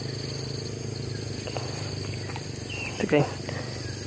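Steady outdoor background of a low rumble with a thin, high, faintly pulsing insect drone above it, and a short voice sound about three seconds in.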